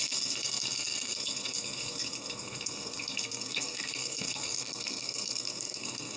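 Hot oil sizzling and crackling in a frying pan just taken off the heat, dying down gradually.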